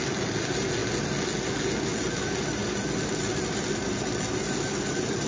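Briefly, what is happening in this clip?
Wire-feed (MIG) welding arc crackling and hissing steadily as a bead is run.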